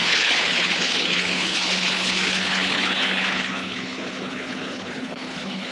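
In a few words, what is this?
background music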